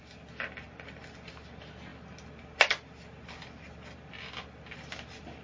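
Makeup packaging being pried and worked at by hand as it resists opening: light rustling and scattered small clicks, with one sharp click near the middle.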